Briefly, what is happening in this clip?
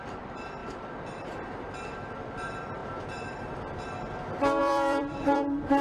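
EMD SW8 switcher locomotive with its eight-cylinder 567 diesel running, drawing closer at low speed with wheels clicking over the rail joints.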